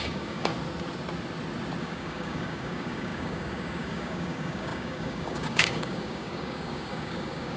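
Steady hum of running fans or air-handling machinery. A light tap comes about half a second in and a louder knock about five and a half seconds in.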